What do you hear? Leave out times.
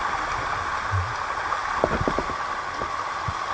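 Shallow river water rushing steadily over stones.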